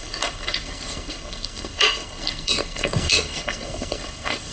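Metal chopsticks clicking against a bowl while picking up chicken feet: a few light, separate clinks, the loudest about two seconds in.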